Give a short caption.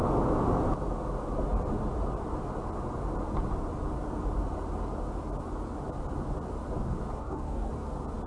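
Muffled road and engine noise of a car driving, picked up inside the cabin by a windshield dashcam.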